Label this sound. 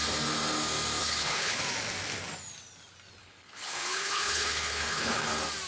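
electric drill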